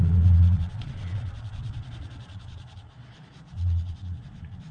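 Graphite pencil scratching back and forth in quick strokes on sketchbook paper, shading in a dark area. A low hum fades out about half a second in, and two brief low rumbles come later.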